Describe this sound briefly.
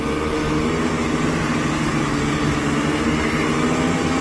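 Snowmobile engine running under way, heard from the rider's seat, its pitch dipping and rising a few times.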